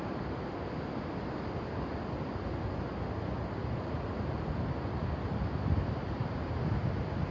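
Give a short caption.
Steady rush of surf washing up the beach.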